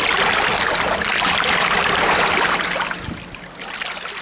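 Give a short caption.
Choppy water splashing and lapping under a low, steady engine hum.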